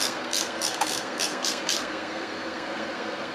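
Ratchet wrench clicking in short back-strokes, about three clicks a second, as a spark plug is loosened and spun out of the cylinder head. The clicking stops a little over one and a half seconds in, leaving a steady low hum.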